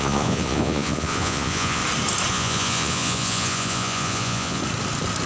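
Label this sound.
motorcycle ride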